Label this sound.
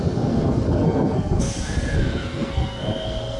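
train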